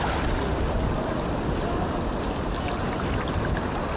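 Steady wind rumble on the microphone over small waves lapping against rocks.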